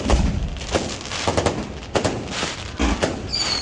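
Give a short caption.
Fireworks going off in quick succession: many sharp bangs and crackles one after another.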